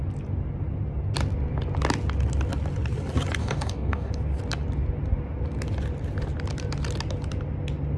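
Aluminium foil wrapper crinkling and crackling in irregular bursts as it is handled, over a low steady hum.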